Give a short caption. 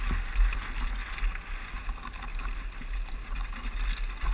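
Mountain bike rolling fast down a rocky dirt trail, recorded on a GoPro: a steady rush of tyres on loose gravel with wind buffeting the microphone in a low rumble, and scattered sharp clicks and knocks as the bike rattles over rocks.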